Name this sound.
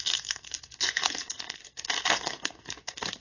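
foil wrapper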